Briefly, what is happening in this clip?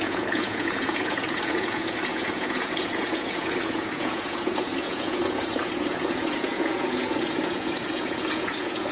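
Water from a small tabletop fountain pouring steadily out of two fish-mouth spouts and splashing into the basin below.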